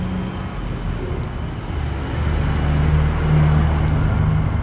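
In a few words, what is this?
rumble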